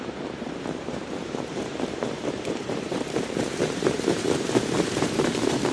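Track sound of a field of trotters pulling sulkies: a steady rushing noise with a dense patter of hoofbeats, growing louder.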